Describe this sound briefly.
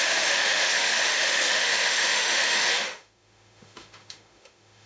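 Electric mini chopper grinding whole spices (coriander seed, cumin, pepper, cloves) finely.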